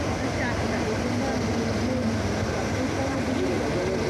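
People talking faintly over a steady outdoor rushing noise.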